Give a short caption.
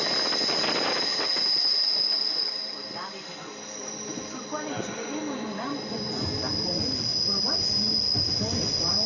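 Bernina Express train of the Rhaetian Railway running on a tight curve, its wheels squealing against the rails in a steady high screech over the rumble of the carriages, heard from inside a carriage.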